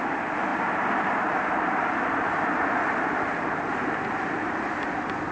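InterCity 125 high-speed diesel train running along the main line: a steady, jet-like rushing drone that eases slightly over the last couple of seconds.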